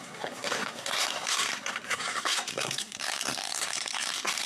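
Black foil blind-bag pouch crinkling and crackling as it is handled and torn open, with some handling of its cardboard blind box.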